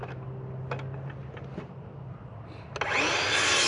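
A few light knocks and clicks of boards and tools being handled, then about three seconds in a circular saw whines up to speed and starts cutting through a rough-sawn 2x4.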